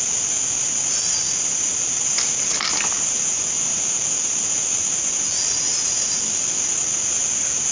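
Steady high-pitched chorus of forest insects, with one sharp click about two and a half seconds in and two faint short chirps.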